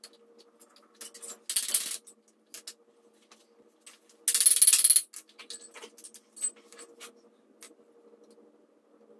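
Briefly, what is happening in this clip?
Steel parts and hardware of a floor jack clinking and rattling as they are handled and pulled free during disassembly.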